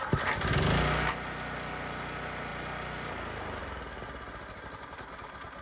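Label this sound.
tiller engine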